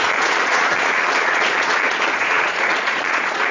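Audience applauding: many people clapping in a steady patter at the end of a speech.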